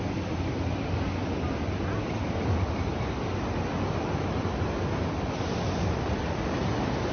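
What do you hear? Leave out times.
Whitewater churning through the man-made rapids channel of a river-raft ride, a steady rushing noise.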